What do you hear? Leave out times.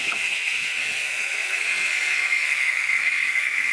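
DeWalt radial arm saw just switched off, its blade and motor coasting down with a steady hissing whir that slowly falls in pitch.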